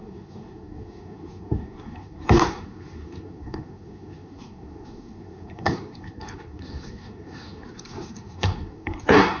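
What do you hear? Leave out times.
Hands handling an iPad in a folio case on a table: a string of separate sharp clicks and taps as the cover is folded shut and the pencil flap closed over the Apple Pencil.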